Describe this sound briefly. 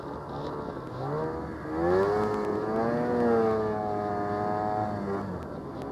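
Snowmobile engine revving under load through deep powder snow.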